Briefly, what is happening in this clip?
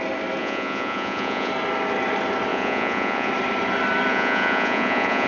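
Lionel O-gauge model trains running on three-rail track.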